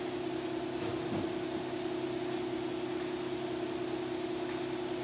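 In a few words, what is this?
spray gun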